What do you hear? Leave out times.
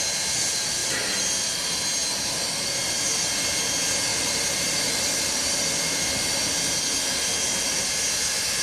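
NSW 32-class steam locomotive 3265 standing with steam up, giving a steady hiss of escaping steam with a few high tones in it and a low rumble beneath.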